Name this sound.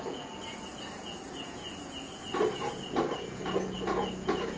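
insect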